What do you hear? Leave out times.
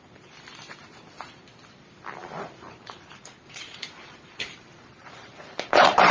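Clothing fabric being torn by hand.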